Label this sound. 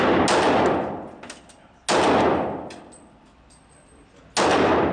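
pistol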